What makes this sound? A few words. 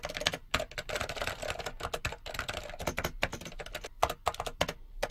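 keyboard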